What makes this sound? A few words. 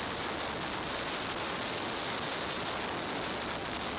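wind noise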